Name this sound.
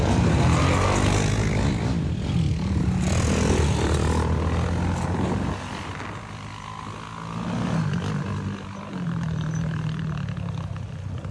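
ATV engine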